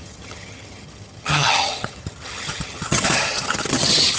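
A man's grunting sigh, falling in pitch, about one and a half seconds in, followed by hard breathing from the strain of hiking under a heavy loaded pack basket.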